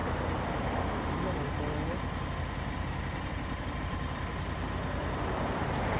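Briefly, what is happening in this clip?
Honda VT1300CX and Yamaha DragStar V-twin cruiser motorcycles idling together, a steady low rumble with no revving.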